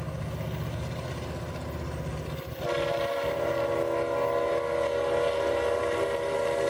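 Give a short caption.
CSX diesel locomotive creeping along at the head of an empty coal train, its engine rumbling steadily. The air horn blows in several blasts.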